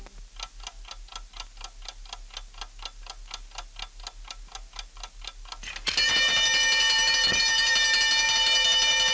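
Wind-up alarm clock ticking steadily through a stethoscope, about four ticks a second. About five and a half seconds in, its alarm bell goes off and rings loudly without a break.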